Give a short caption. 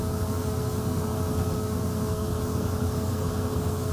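Steady electrical hum with a faint hiss, the recording's background noise. Two faint, unchanging tones sit above the low hum.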